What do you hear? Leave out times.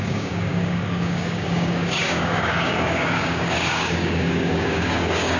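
A steady low motor hum.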